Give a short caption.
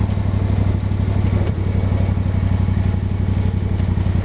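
Small engine of a ride-on 1/8-scale SOO Line F7A diesel-outline locomotive running steadily with a constant low hum while the train rolls along.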